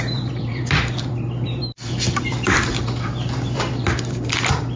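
Kitchen knife cutting cold butter into pieces on a paper wrapper over a stone countertop: a few sharp knocks as the blade strikes the counter, the loudest about two and a half seconds in, over a low steady hum.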